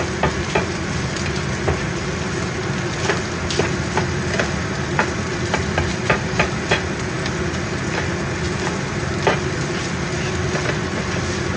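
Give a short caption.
Fried rice with egg, shrimp and diced pork sizzling in a nonstick frying pan while it is stirred and turned with a plastic spatula. Irregular clicks and scrapes from the spatula against the pan are heard throughout the sizzle.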